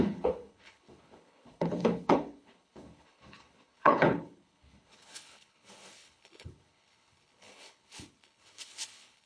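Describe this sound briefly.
Knocks and thuds of wooden things being handled and set down, with softer scraping or rubbing strokes in between.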